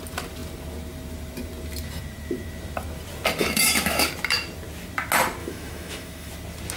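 Glass mason-jar drinking glasses with metal lids clinking together as they are handled: a short clatter of several clinks about three seconds in, then a single sharp clink about a second later.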